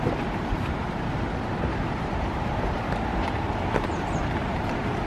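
Steady summer rain falling on forest trees and a wet wooden boardwalk, with scattered footsteps and drips knocking on the deck.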